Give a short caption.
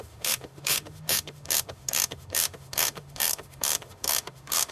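Half-inch ratcheting box-end wrench clicking as it is worked back and forth to tighten a mounting nut.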